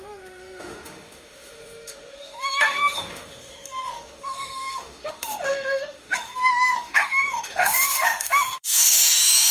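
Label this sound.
angle grinder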